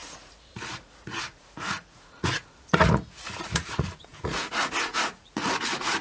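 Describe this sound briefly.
Sanding sponge scrubbed back and forth over a dried scenery-compound grade crossing on HO track: gritty rubbing strokes in irregular runs.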